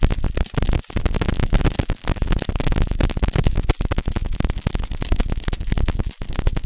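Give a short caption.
Harsh noise wall: a loud, unchanging wall of crackling, distorted static, heaviest in the low end.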